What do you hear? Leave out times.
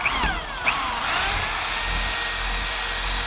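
Electric drill boring through a stick of resinous fatwood pine. After a few short bursts the motor spins up and runs steadily while the bit cuts.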